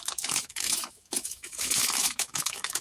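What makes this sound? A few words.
plastic bag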